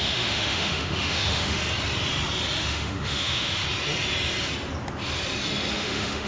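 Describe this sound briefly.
A toy remote-control excavator's small electric motors and plastic gearboxes whirring as it drives on its tracks and works its arm.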